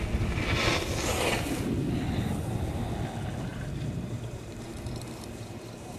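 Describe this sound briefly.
A chairlift ride with wind on the microphone and a low, steady hum from the lift's haul rope running over the tower sheaves.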